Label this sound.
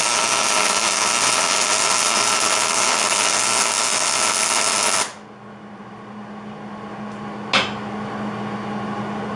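welder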